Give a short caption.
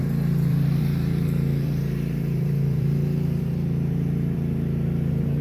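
Riding lawn tractor's small engine running steadily at an even speed, its pitch wavering only slightly.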